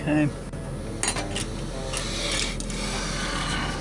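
Light metallic clicks and taps of tweezers and small metal tools against model railroad track as a guard rail is set in place, a few sharper clicks scattered through the middle.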